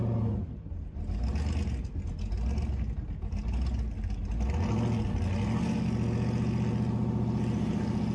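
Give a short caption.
Supercharged V8 of a 1968 Shelby GT500 Mustang, heard from inside the cabin. It idles with a low, steady note.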